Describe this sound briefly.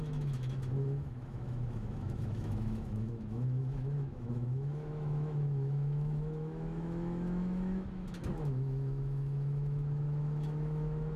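Competition car's engine heard from inside its stripped, roll-caged cabin, driven flat out.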